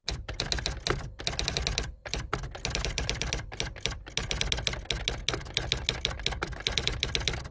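Typing on keys: fast runs of sharp keystroke clicks, about ten a second, broken by short pauses.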